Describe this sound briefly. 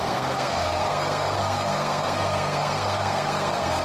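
Koryo 1600 W hair dryer blowing.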